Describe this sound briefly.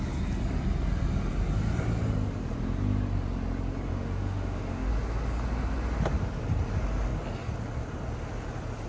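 Jeep driving slowly along a dirt trail, heard from inside the cabin: a continuous low engine and road rumble that swells and eases as it goes.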